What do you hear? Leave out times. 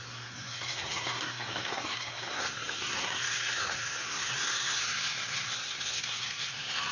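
Battery-powered Magic Tracks toy car running on snap-together plastic track, its wheels clattering and clicking over the track joints. The clatter swells and fades as the car goes round the loop and passes under the 3D-printed coin blocks, which knock the coins up.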